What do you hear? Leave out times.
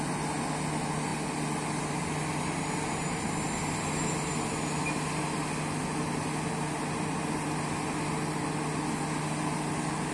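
Exploration drill rig running steadily, a constant engine drone with a steady hum.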